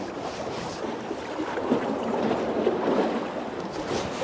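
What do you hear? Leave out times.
Sea water washing and lapping against the pier, a steady rushing sound.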